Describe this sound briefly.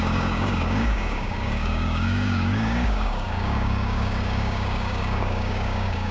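Triumph Tiger 800's three-cylinder engine under way on a rough dirt track.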